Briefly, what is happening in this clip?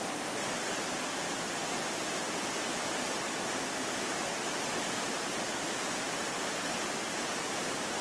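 Waterfall in spate after days of heavy rain: a steady rush of water pouring over rock.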